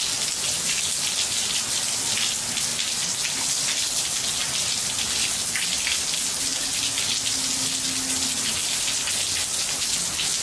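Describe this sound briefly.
Steady rain falling on a wet tiled floor, many small drops splashing on the tiles at an even, unchanging rate.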